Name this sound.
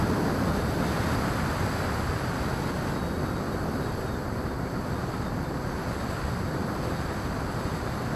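RC airplane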